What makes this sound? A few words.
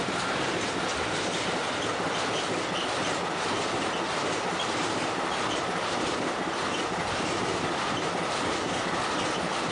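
freight train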